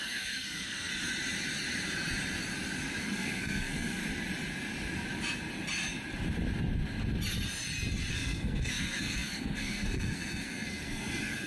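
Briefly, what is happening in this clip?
Freight train of open gondola wagons rolling past.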